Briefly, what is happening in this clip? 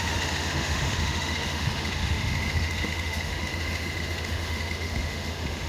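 Opel Corsa's petrol or diesel engine idling steadily.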